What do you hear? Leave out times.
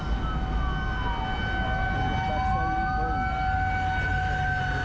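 An emergency-vehicle siren wailing slowly.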